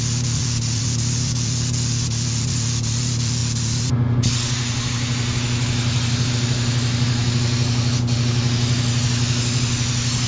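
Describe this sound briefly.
Air-powered gravity-feed paint spray gun hissing steadily as paint is laid on, with the hiss stopping briefly a few times. A steady low hum runs underneath.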